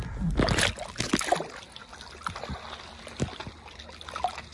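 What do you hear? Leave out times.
Sea water sloshing and splashing around a camera bobbing in and out of the water.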